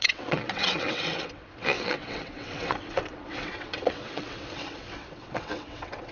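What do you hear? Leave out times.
Many irregular knocks, taps and scrapes as a 3D-printed plastic heat exchanger and its wiring are handled and fitted into a wooden cabinet.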